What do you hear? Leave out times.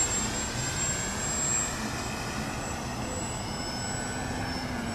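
Flyzone Switch RC floatplane's electric motor and propeller whining in flight.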